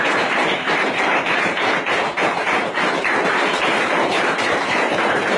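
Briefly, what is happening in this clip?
A classroom of schoolchildren applauding, many hands clapping fast and unevenly, starting abruptly.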